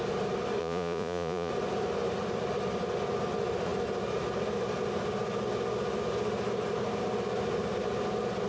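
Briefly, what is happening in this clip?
EMD GP38 diesel-electric locomotives with V16 two-stroke engines working hard at crawling speed up a steep grade: a loud, unbroken engine drone with a steady whine held over it.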